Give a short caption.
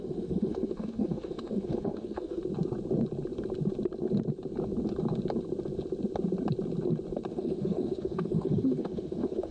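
Underwater sound at the seafloor: a dense crackle of small clicks over bubbling noise.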